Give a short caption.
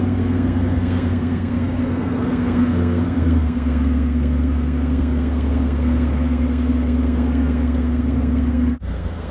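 2000 Mazda Miata's 1.8-litre four-cylinder exhaust, through an Enthuza XR axle-back with a Magnaflow straight-through muffler and a straight pipe in place of the resonator, heard from the open cockpit while driving.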